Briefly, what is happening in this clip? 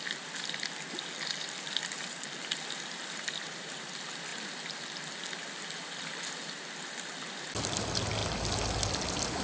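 Breaded trout pieces sizzling and crackling in hot oil in a small pan, mixed with the rush of running creek water.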